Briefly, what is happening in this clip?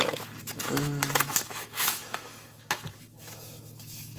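A paper mailing envelope being handled and torn open by hand, its tear strip pulled off.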